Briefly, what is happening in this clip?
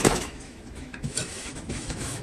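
Chopsticks scraping and tapping in a small tin of chili sauce and on a plate while spreading the sauce onto steamed buns. Light clinks and scrapes.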